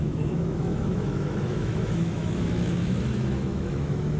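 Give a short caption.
A motor vehicle engine running nearby, a steady low hum with street noise.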